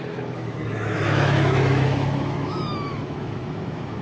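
A vehicle passes: a rush that swells and fades over a low engine hum. Just after it comes a short mewing call that falls in pitch, from an animal, likely one of the monkeys.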